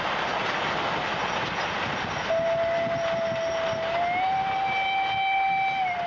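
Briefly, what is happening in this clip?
Steam-hauled goods train of four-wheeled wagons rumbling and clattering over the rail joints.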